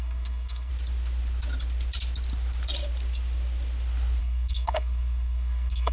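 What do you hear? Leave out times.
Computer mouse clicks, mostly in quick pairs.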